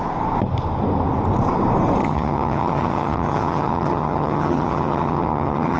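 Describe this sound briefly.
Ice hockey play on an indoor rink: skates scraping on the ice over a steady noisy background, with a few sharp clacks of sticks and puck.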